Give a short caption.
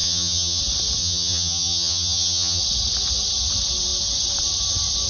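A dense insect chorus.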